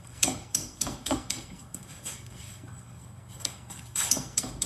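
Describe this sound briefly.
Rubber window seal being worked over the edge of the tailgate glass with a plastic trowel.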